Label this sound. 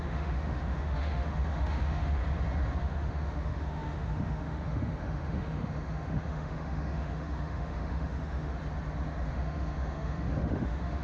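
diesel locomotive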